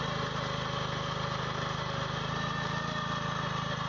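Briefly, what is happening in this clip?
Gasoline engine of a BCS 850 walk-behind tractor running steadily under load, driving a Berta rotary plow through hard, unplowed sod.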